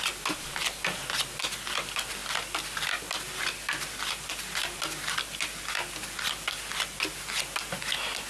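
Playing cards dealt one at a time from a deck onto a tabletop, each card landing with a faint click, about three a second.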